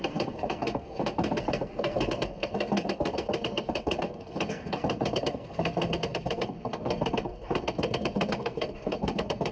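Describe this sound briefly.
Mine train roller coaster car clattering up its lift hill, with a fast, steady run of mechanical clicks and rattles from the lift and track.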